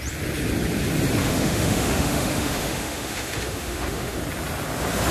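Sea waves washing in against a rocky shore. The surf swells up about half a second in, eases off, and surges louder again near the end.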